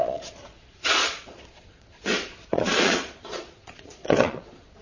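Handling noise: about five short rustling, scraping sounds, with quiet gaps between them.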